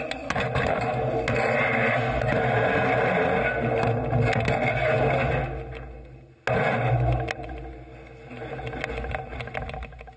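Steady rolling rumble with rattles, scrapes and metal clanks as a galvanised steel roof truss is moved across a concrete floor. The noise dips about six seconds in, comes back abruptly, then continues more quietly.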